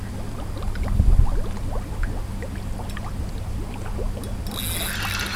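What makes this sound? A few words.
fish splash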